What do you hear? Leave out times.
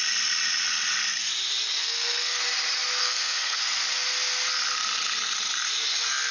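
Angle grinder cutting through a rusted, seized brake rotor on its hub: a loud, continuous hissing grind, the motor's pitch rising and falling several times as the disc bites into the metal.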